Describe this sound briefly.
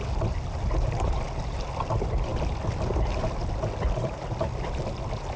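Water rushing along the hull of a J-35 sailboat under sail, with wind noise on the microphone. Scattered sharp knocks come from the deck.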